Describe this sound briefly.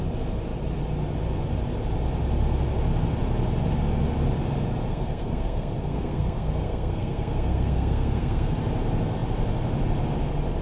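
Steady engine drone and road rumble inside the cab of a truck cruising at highway speed.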